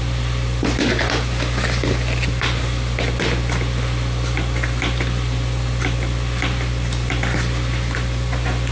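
Cardboard cereal box rustling and tapping as a kitten moves about inside it and another paws at it: an irregular string of light clicks and scrapes, loudest about a second in and again around three seconds in, then softer and sparser.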